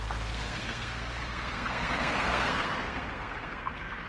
Soundscapes > Urban
Car passing Recording 40
Cars, Road